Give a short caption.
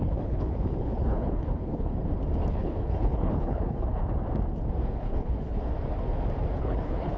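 Steady, low rushing of wind over the microphone of a camera mounted on a hang glider's wing in flight.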